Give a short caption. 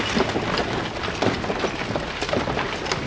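A body of armoured soldiers and horses on the move: footsteps, gear rattling and hooves clopping in a dense stream of small knocks.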